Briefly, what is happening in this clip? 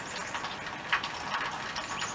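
Many short high chirps, scattered irregularly, over a steady background hiss.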